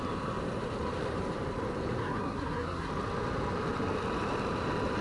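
Motorcycle riding at a steady cruise: engine running with road and wind noise at the handlebar-mounted microphone, holding an even level throughout.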